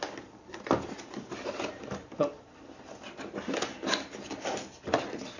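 Cardboard box flaps being pried open by hand: irregular rubbing and scraping of cardboard, with a few sharper scuffs.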